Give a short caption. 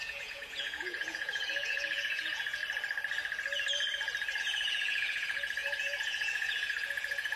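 Birdsong ambience: many birds giving short, falling chirps over and over, over a steady high tone, with soft low calls repeating at an even pace beneath.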